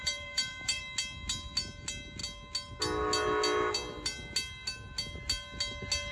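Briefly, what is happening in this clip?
Train horn sounding the grade-crossing signal, long, long, short, long.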